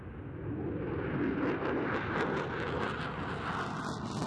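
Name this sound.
jet engine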